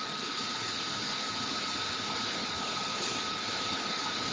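Dyson Cool bladeless tower fan running steadily: an even rush of air with a thin, steady high whine.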